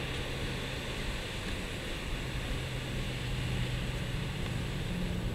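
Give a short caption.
Steady rushing noise of distant ocean surf.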